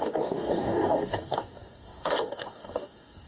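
A 2007 Snapper self-propelled mower's engine is pull-started and turns over with a rattle for about a second without catching, which the owner puts down to the carburettor running out of gas. Then come scattered sharp clicks and knocks, the loudest a little after one and a half seconds in.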